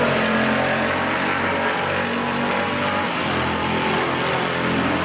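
Two drag-racing cars launching off the start line and accelerating hard down the drag strip, their engines at full throttle.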